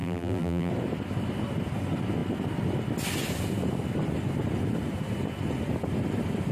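Wind buffeting the microphone in a steady low rumble, with a brief hiss about three seconds in.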